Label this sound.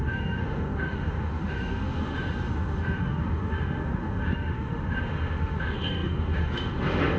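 train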